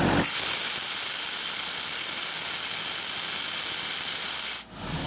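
Kubota diesel engine of a Kaeser portable air compressor running, then cutting off under half a second in, leaving a loud steady hiss of compressed air venting, typical of the blowdown valve emptying the receiver after shutdown. The hiss dips briefly near the end.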